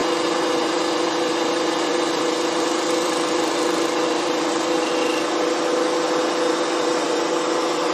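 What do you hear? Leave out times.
Milling machine running steadily during a cutting pass.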